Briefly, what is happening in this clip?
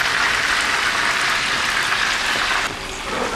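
Potato wedges sizzling in hot oil in a frying pan, a loud steady hiss.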